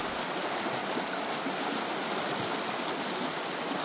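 Shallow creek running steadily over rocks, an even rush of flowing water.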